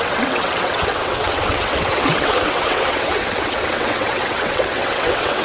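Steady beach ambience: an even wash of small waves lapping at a lake shore, mixed with the distant hubbub of a crowded swimming beach.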